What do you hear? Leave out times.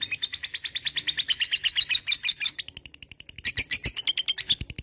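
Lovebird giving its long 'ngekek' chatter.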